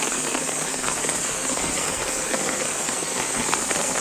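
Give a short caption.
Heavy rain falling steadily onto a flooded street and its sheets of standing water, an even, unbroken hiss of drops hitting water.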